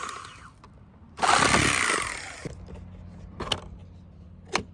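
Unpacking noise from a cordless tool kit: two bursts of rough rasping and rustling, the second louder and about a second long, then two sharp clicks.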